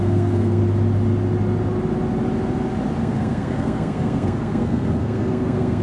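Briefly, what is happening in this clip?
Hino Blue Ribbon city bus under way, heard from inside the passenger cabin: a steady diesel engine drone with road noise.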